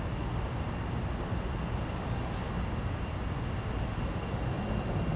Liugongjun Park, Taipei City - in the Park
in the park, Hot weather, Bird calls, Construction noise
Zoom H2n MS+XY
Da’an District, Taipei City, Taiwan, 18 June, ~17:00